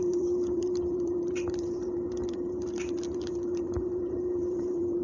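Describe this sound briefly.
Steady mechanical hum at one pitch over a low rumble, with scattered small clicks and rustles close by.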